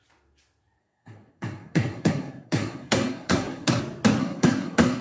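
Hammer driving nails into wooden ceiling framing overhead: about a dozen sharp blows at a steady pace of roughly three a second, starting about a second in.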